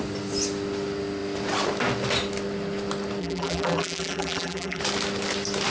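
Espresso machine pump humming steadily while a coffee is brewed. Two sharp knocks land about one and a half and three and a half seconds in.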